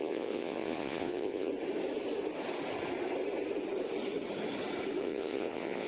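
Train passing close by: a loud, steady rolling rumble of wheels on the rails.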